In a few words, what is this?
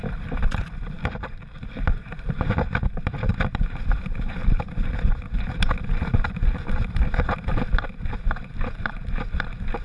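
camera handling noise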